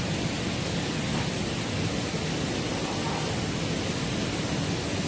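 Rice crispy ball production line machinery running: a steady, loud hiss and rumble of conveyors and fans.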